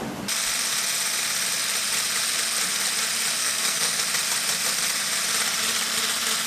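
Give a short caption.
Electric mixer running steadily, its beaters whirring through frothy liquid in a stainless steel bowl with a fast flutter.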